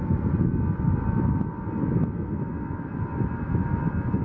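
Airbus A319 jet engines running, a steady multi-tone whine over a low rumble, as the airliner rolls along the runway.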